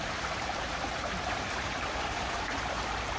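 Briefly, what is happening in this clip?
Water swirling and rushing steadily down into a whirlpool vortex, with a few small splashes along the way.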